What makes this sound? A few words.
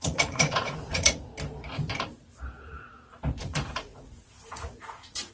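metal lathe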